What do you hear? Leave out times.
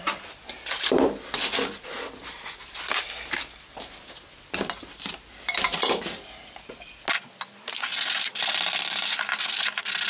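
Wooden clamps and plane parts knocking and clicking as they are handled.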